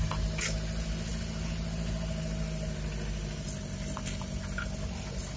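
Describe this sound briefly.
Chevrolet LUV 4x4 double-cab pickup driving, its engine and road noise heard as a steady low hum inside the cabin, with a few small clicks.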